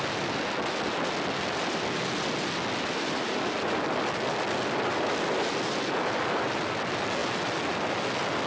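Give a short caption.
Heavy, steady wind noise buffeting the microphone of a camera riding on a moving bus, with no engine tone standing out.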